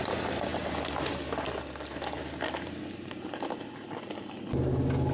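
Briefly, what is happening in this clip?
Mercedes-Benz G-Class crawling over loose rocks: a low engine hum, with gravel and stones crunching and clicking under the tyres.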